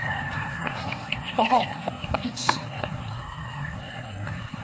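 Domestic fowl calling in short clucking or honking calls, loudest about one and a half seconds in, over a steady low rumble.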